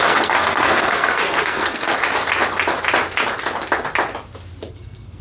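Applause from a small crowd, the clapping fading out about four seconds in.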